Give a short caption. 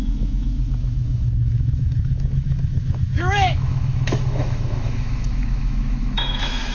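A low, steady rumble.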